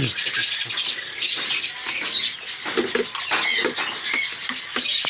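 Aviary birds chirping and twittering, many short high-pitched calls overlapping without a break.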